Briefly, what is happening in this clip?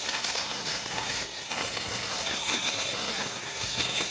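Small electric motor driving a homemade prototype reduction gearbox, running with a dense gear rattle and a steady whine.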